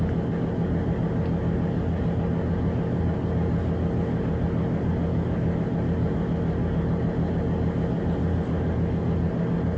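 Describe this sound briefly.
Steady low hum of room tone.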